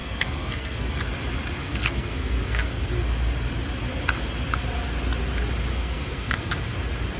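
Small plastic toys clicking and tapping as they are picked up and set down on a brick ledge: scattered light clicks over a steady low rumble.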